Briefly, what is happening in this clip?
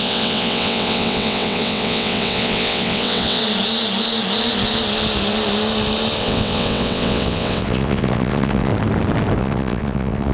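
Quadcopter drone's propellers humming steadily overhead, with a 2.6-class diesel pulling truck's run heard under them.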